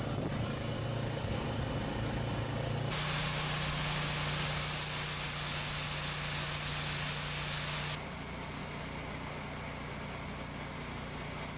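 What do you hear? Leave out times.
Steady engine and machinery noise from grain hauling: a semi with a grain trailer and a grain auger running.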